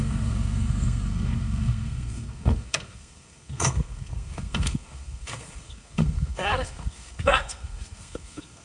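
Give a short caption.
Jeep engine running as the vehicle drives off towing a pumpkin on a rope over snow.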